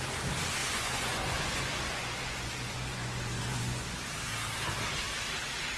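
Traffic on a wet road in heavy rain: a steady hiss of rain and tyre spray over the low hum of car engines. The deep engine hum eases off about four seconds in.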